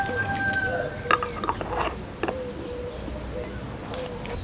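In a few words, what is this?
rooster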